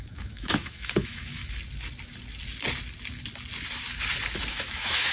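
Scissors snipping the ties that hold a handbag's strap: three faint sharp clicks, the last about three seconds in, then crinkling of the strap's plastic wrapping near the end.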